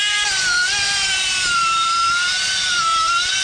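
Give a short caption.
Cut-off tool with a thin zip disc grinding into the steel clutch plate, a high whine whose pitch wavers up and down as the disc bites and eases; the clutch is stuck fast to the flywheel and is being cut off.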